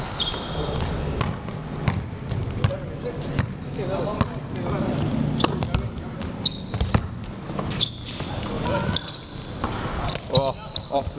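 Basketball game in a gym: a basketball bouncing on the court with sharp knocks and short high sneaker squeaks, amid players' voices in an echoing hall.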